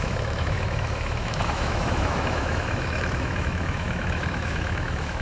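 Wind buffeting the microphone on a beach: a steady, uneven low rumble under a soft, even hiss of outdoor ambience.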